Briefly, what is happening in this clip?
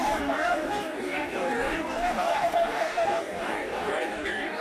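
A large crowd of many voices talking and calling out over one another at once, a loud, unbroken din with no single voice standing out.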